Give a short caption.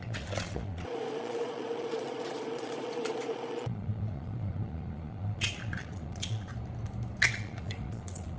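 Food packaging and ingredients being handled at a kitchen counter: cream cheese wrappers opened and blocks dropped into a glass mixing bowl, as scattered clicks, taps and rustles over a steady low hum.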